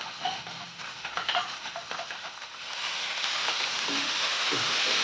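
Chopped green chillies, ginger and garlic frying in hot ghee with browned onions in a metal kadai, stirred with a wooden spatula. A few taps and scrapes come first, then the sizzle swells loudly about two and a half seconds in.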